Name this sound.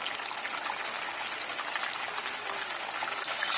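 frying pan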